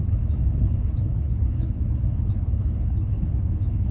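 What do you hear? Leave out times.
Steady low rumble of a bus's engine and road noise, heard from inside the cab while cruising on a highway.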